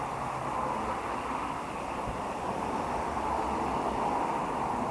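Steady noise of road traffic, with no single vehicle standing out.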